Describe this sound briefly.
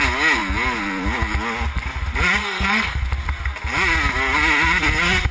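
2011 Yamaha YZ125's 125 cc single-cylinder two-stroke engine revving up and down as the bike accelerates, shifts and rolls off the throttle in quick succession, with several short drops where the throttle is closed, over a steady low wind rumble.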